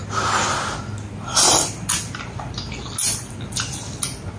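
A person eating instant noodles in broth: slurping and chewing close to the microphone, with two louder slurps about one and a half and three seconds in and small wet mouth clicks between.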